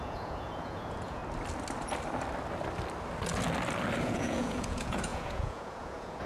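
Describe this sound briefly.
Mountain bike riding past on a dirt trail: tyres rolling on dirt and the bike rattling over the ground, with a few sharp clicks.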